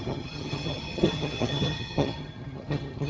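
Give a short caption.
LHB passenger coach wheels rolling slowly over the rails and junction pointwork, heard from the open coach door.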